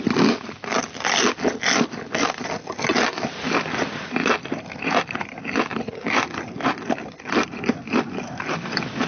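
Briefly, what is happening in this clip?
Close-up crunching and chewing of a deep-fried Korean corn dog with a crisp breadcrumb crust.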